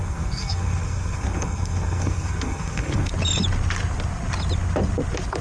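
Scattered clicks and knocks of fishing tackle being handled on a kayak while a clip is put on the line, the loudest few near the end, over a steady low rumble.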